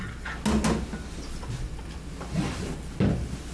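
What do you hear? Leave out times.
Utensils knocking against a small ceramic bowl and a saucepan as miso paste is worked into the soup: a few sharp clacks.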